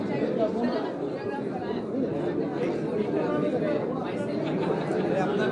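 Many people talking at once in a busy room, a steady babble of overlapping voices with no single clear speaker.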